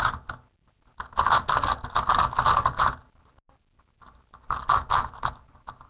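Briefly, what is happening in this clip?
3x3 Rubik's cube being turned at speed: rapid plastic clicking and clacking of the layers in quick flurries, with short pauses between them.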